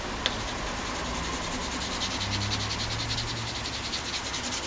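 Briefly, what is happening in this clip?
Soft 4B graphite pencil scribbling faintly across paper.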